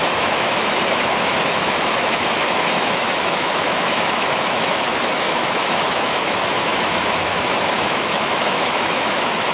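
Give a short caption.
Heavy rain pouring steadily onto broad leaves and undergrowth, an even, unbroken hiss.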